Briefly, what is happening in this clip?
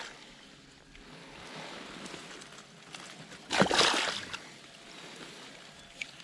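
A freshly landed pike thrashing in shallow water among reeds.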